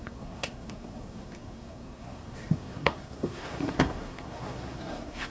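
A few small sharp clicks and soft smacking noises from liquid lipstick being applied, with quiet room tone between them.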